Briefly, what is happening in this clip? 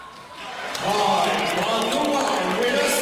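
Basketball game heard from courtside in a large arena: sharp thuds of the ball bouncing on the hardwood court among voices.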